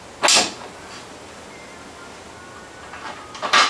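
Parts of a 1969 Rupp Roadster mini bike's rear shocks and swing arm knocking together as the shocks are fitted. There is one sharp knock about half a second in, a few light clicks, and a second knock near the end.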